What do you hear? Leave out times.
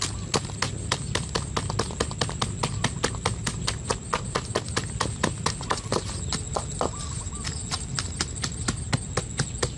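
A pestle pounding garlic and red chilies in a coconut-shell mortar. A few single knocks come first.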